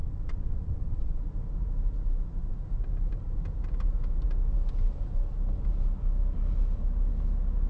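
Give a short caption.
In-cabin sound of a 2002 BMW 530d (E39) driving: a steady low rumble of its straight-six turbodiesel and the tyres on the road.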